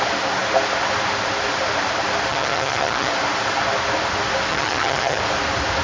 gurgling gush of water in a big, iron pipe. mics touching the surface of the pipe.
Potsdam, Germany, 1 June 2014